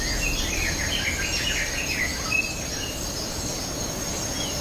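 Forest ambience: a steady, high insect drone with birds chirping over the first two seconds or so, and a brief tick about two and a half seconds in.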